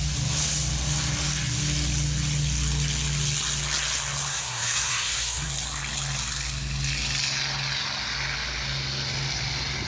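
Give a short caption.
Avro Lancaster's four Rolls-Royce Merlin V12 piston engines at takeoff power through the takeoff roll.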